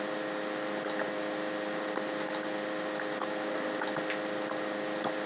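Computer mouse clicks: about a dozen short, sharp clicks over roughly four seconds, several coming in quick pairs like double-clicks.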